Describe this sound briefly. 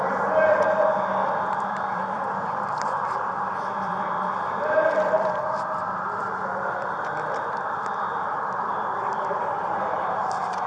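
Sirens wailing, their pitch slowly rising and falling over a steady din, heard through a body-worn camera microphone.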